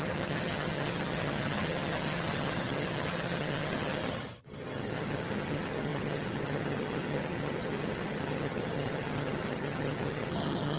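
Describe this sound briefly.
Flooded river pouring over a waterfall and through rapids: a steady rush of churning water.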